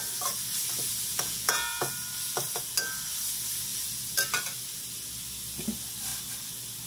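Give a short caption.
Ginger and chili sizzling in oil in a steel wok, with a metal spatula scraping and tapping the pan.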